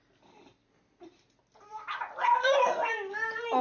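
A bulldog vocalizing in a drawn-out, wavering whine that starts about halfway in, right after the recorder playing stops.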